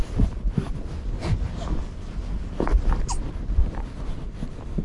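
A horse walking on a packed-snow track, its hooves thudding and crunching in the snow in uneven steps, with short snorting sounds from the horse.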